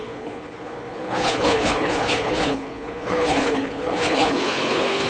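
NASCAR Cup Series stock car V8 engines running at racing speed, the engine note falling and rising with the throttle and climbing steadily near the end as the car accelerates.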